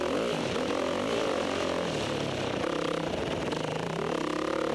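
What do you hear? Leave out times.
Motocross bike engine at race pace, heard close up from on the bike, its pitch rising and falling over and over as the rider accelerates, shifts and backs off through the corners.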